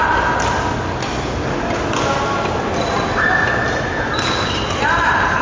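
Court shoes squeaking in short, repeated squeals with footfalls on a badminton court floor during a footwork drill, echoing in a large hall.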